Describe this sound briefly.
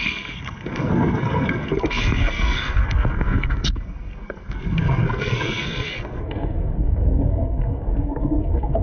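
A scuba diver breathing through a regulator underwater: a hissing breath in alternates with a bubbling, gurgling breath out, over several breaths.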